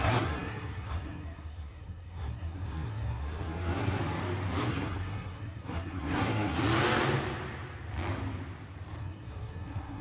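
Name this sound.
monster truck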